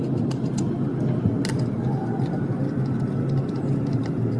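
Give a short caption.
Small irregular clicks and taps of a precision screwdriver on tiny screws and the phone's metal mid-frame.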